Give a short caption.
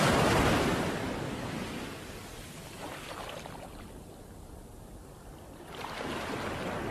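Small waves washing in over a sandy beach and drawing back.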